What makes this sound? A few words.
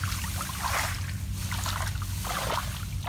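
water splashing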